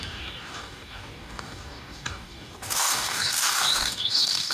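Two footsteps crunching on gravel about half a second apart, a little past halfway, then faint bird chirps over a quiet rural background.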